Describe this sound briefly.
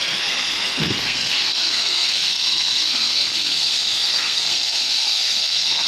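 Steady high-pitched hiss, with a few faint taps and scrapes as a stone stair tread is pressed and shifted into wet mortar.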